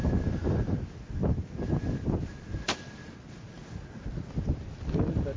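A single rifle shot about three seconds in, one sharp crack over low rumbling background noise.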